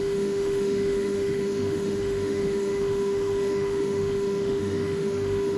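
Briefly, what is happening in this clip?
CNC wood router production line running.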